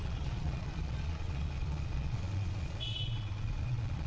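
Steady low rumble of road traffic, with a brief high-pitched tone about three seconds in.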